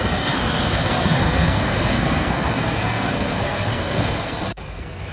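Mahindra Bolero SUV driving through a shallow, rocky stream: engine running under a steady rush of splashing water. Near the end the splashing drops away and the quieter, steady rush of the flowing stream is left.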